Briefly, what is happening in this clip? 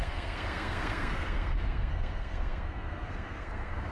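The distant, steady rumble of a Boeing E-3D Sentry's four CFM56 turbofans as the aircraft taxis, with wind buffeting the microphone.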